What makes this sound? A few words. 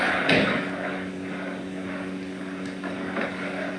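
pet bowl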